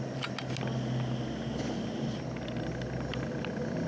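Low, steady vehicle engine rumble from the street, with three sharp clicks about half a second in and two fainter ones later.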